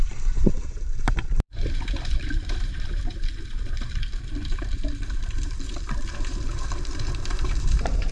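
Underwater camera sound: a steady rush of water with a deep rumble and faint crackle from bubbles as a freediver swims, cutting out for a split second about one and a half seconds in.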